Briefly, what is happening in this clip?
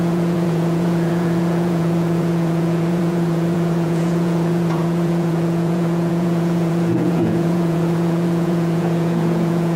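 Steady electrical hum at a constant level.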